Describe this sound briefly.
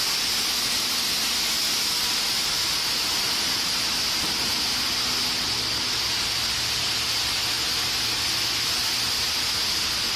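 Particle board sanding line machinery running: a loud, steady mix of high hiss and low hum with no pauses.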